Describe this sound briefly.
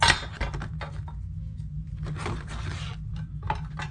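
A metal watch tin being opened and unpacked.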